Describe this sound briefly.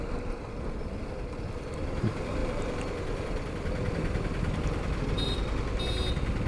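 TVS Apache RR 310's single-cylinder engine running as the motorcycle slows in traffic, its note sinking slowly, under heavy wind and road noise on the rider's camera.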